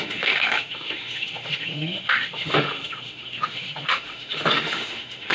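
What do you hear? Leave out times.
Kitchen tap running into a stainless steel sink as seafood is washed under it by hand, a steady splashing stream.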